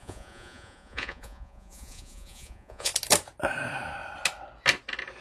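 A cardboard Panini Prizm basketball-card hanger box being handled and opened: a quick cluster of sharp cardboard clicks as the end flap is pulled open about three seconds in, then a short crackle and two single clicks.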